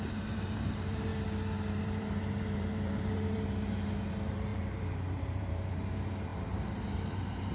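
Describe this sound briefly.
Hitachi Zaxis 210LCH excavator's Isuzu diesel engine running steadily as the machine digs and swings.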